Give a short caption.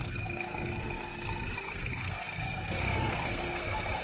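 Motorised rice thresher running steadily, its engine and spinning threshing drum giving a low, pulsing rumble under a constant high whine, as sheaves of rice stalks are fed into it.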